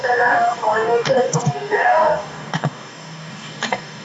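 A few computer keyboard keystrokes, sharp clicks coming in close pairs, while someone murmurs quietly during the first half.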